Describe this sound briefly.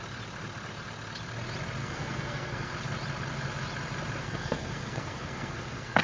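Off-road 4WD engines running at crawling speed.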